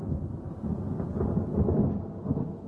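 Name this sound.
thunder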